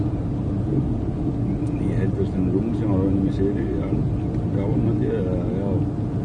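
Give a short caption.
Steady road and engine drone heard inside the cabin of a moving car, with a man's voice speaking at times over it.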